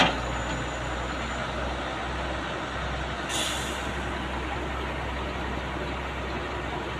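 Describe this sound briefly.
Heavy diesel truck engine running steadily.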